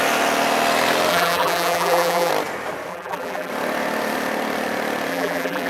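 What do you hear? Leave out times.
Motorcycle engines running and accelerating.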